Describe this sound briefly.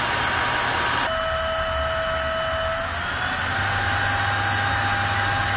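Small high-speed blower fan of a 1U server-style CPU cooler running under benchmark load.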